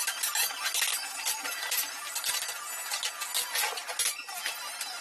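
Irregular light clicks and knocks of thin wooden strips being handled and set down against each other on a wooden workbench, a few taps a second, thinning out near the end.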